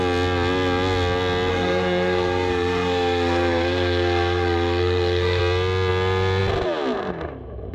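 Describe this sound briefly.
Modified garden tractor engine running at full throttle under load as it pulls a stoneboat sled, its pitch wavering.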